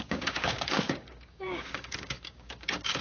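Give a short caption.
Irregular clicks and knocks of plastic as dolls and dollhouse parts are handled and moved.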